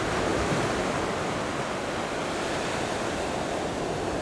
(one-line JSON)
{"title": "永鎮海濱公園, Yilan County - sound of the waves", "date": "2014-07-26 15:25:00", "description": "In the beach, Sound of the waves\nZoom H6 MS+ Rode NT4", "latitude": "24.78", "longitude": "121.82", "timezone": "Asia/Taipei"}